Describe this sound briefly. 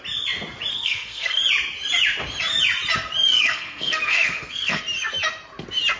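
Chicks peeping.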